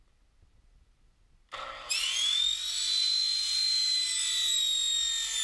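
Electric chop saw switched on about one and a half seconds in, its motor whining up to speed. It then runs at a steady high whine as the blade cuts down through the carbon flange of a Tuttle fin box.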